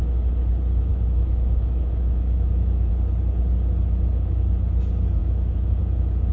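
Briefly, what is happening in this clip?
Steady low rumble of a car's engine and road noise heard inside the cabin in slow traffic.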